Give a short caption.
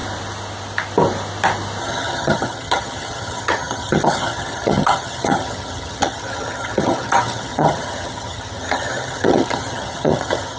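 Sharp clicks at uneven intervals, often in pairs, from high-heeled boot steps.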